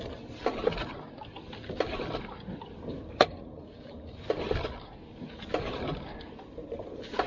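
Yamaha 9.9 outboard being pull-started by hand: about six yanks of the recoil starter cord, each a brief whirr of the engine turning over. It does not catch, so it is hard to start and needs several pulls.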